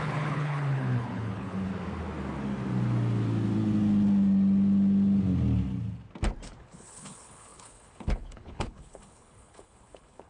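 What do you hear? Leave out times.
An orange McLaren's twin-turbo V8 runs as the car drives up and slows to a stop, its note rising and falling.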